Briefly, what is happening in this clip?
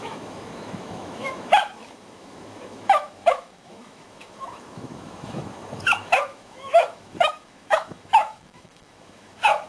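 A dog barking in short, sharp, fairly high-pitched barks, about seventeen of them in loose bunches of two to five with short pauses between.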